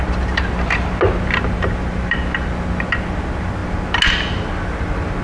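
Caulking gun being handled and its trigger squeezed to lay a sealant bead: scattered small clicks and knocks, with one sharp click about four seconds in.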